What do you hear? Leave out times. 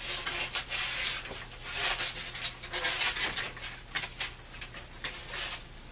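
Top piece of a marker board's frame being worked loose and pulled off by hand: irregular scraping and rubbing with a few small knocks.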